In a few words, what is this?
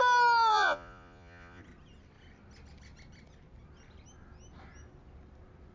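rooster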